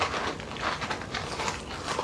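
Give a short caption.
Dry Lucky Charms cereal being chewed and crunched, in several crackly bouts with short pauses between.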